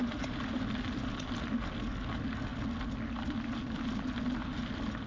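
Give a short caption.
Steady rumble of wind on the microphone and tyres rolling over a gravel trail at riding speed, with a constant low hum under it.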